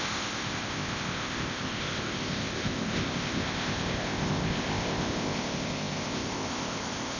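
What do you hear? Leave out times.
Rough sea surf breaking on a pebble beach, waves crashing and washing in.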